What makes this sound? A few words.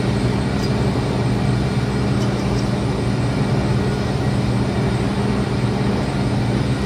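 machine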